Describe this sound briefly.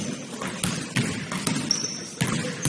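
Basketball bouncing on a gym court during play: irregular thuds and footfalls.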